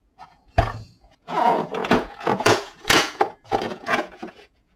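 Plastic instrument cluster of a 2003 Chevrolet pickup handled on a workbench: several sharp clacks and knocks with rubbing and rustling between them. The loudest knocks come about two and three seconds in.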